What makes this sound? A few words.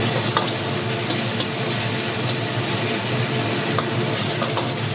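frying food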